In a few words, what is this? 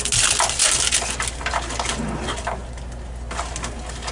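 card pack wrapper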